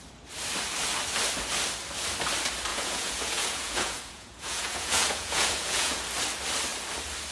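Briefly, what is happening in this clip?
Homemade soundsuits shaken by dancing wearers. First comes a foil-covered suit giving quick irregular clinks and jingles.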